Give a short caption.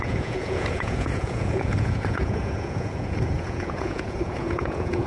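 Ice skates gliding over clear lake ice: a low scraping rush with a few sharp clicks.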